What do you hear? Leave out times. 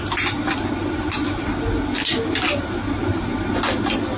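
Hand cutters snipping and clicking at a lithium-ion power-tool battery pack, cutting the circuit board and strips away from the cells: about ten short, sharp snips at irregular spacing.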